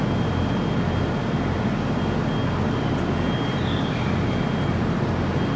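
Steady low outdoor background rumble, like distant traffic, with a faint steady high-pitched tone and one brief high chirp about three and a half seconds in.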